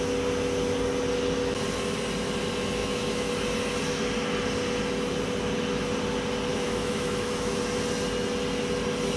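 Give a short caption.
CNC machining centre spindle running a small end mill through a finishing cut, heard as a steady whine with a few held tones under an even hiss from the nozzle.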